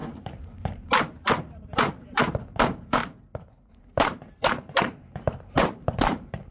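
Pistol shots from a Glock handgun fired in quick strings, mostly about half a second apart, with one short pause about three seconds in before the firing picks up again.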